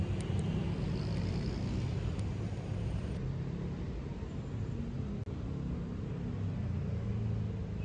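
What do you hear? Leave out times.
Street traffic: vehicle engines running and passing, a steady low rumble.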